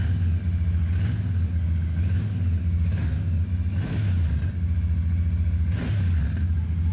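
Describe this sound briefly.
Royal Enfield Continental GT 650's 648 cc parallel-twin engine running through freshly fitted aftermarket Red Rooster silencers, idling with a deep, steady exhaust note and repeated throttle blips.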